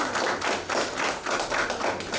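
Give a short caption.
Small audience applauding.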